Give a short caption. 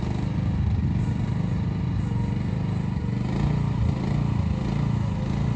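Small 13.5 hp gasoline engine of a Machpro MP15 mini hydraulic excavator running steadily while the machine travels and turns on its rubber tracks. The engine pitch dips and recovers again and again as the controls are worked.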